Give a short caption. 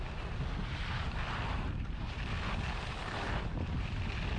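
Wind buffeting the microphone of a camera moving fast downhill on a ski run, a heavy steady rumble, with the hiss of edges scraping across packed snow swelling and fading with each turn.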